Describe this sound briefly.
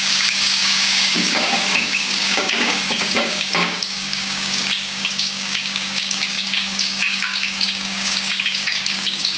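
Peanut peyek, rice-flour batter studded with peanuts and chili, sizzling as it deep-fries in hot oil in a wok.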